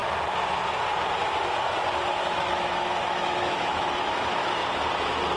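Mobile transformer-oil purification and degassing unit running: a steady, even machine noise with a low hum beneath it.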